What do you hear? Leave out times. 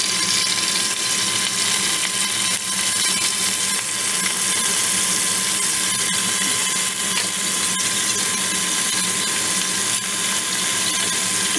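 Raw chicken wings deep-frying in hot oil in a wok: a steady sizzling and bubbling that grows louder as more wings are dropped in.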